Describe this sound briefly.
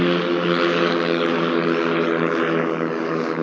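Piston engines and propellers of two Silence Twister light aerobatic planes flying past low. The engine note is steady, with a rushing propeller noise.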